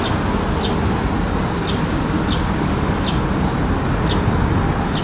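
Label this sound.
insect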